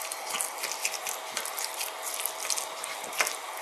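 Thick semolina and buttermilk batter with chopped vegetables being stirred with a spatula in a glass bowl: soft wet squelching with many small irregular clicks.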